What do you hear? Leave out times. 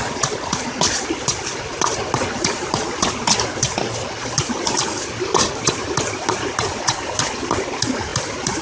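A round river stone used as a pestle, knocking in a mortar as it pounds chili, herbs and salt into a paste.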